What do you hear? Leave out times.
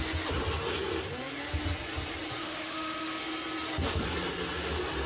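Blender motor running loud while churning frozen rhubarb into a thick sorbet.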